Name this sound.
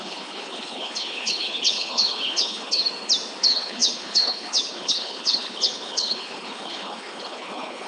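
bird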